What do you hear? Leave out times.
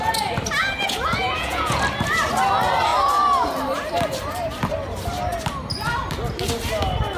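Voices of players and spectators shouting and calling out during a basketball game, with a basketball bouncing on a hard outdoor court.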